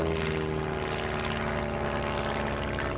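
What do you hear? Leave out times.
Rutan Long-EZ light aircraft flying past with its rear-mounted pusher propeller and engine droning steadily.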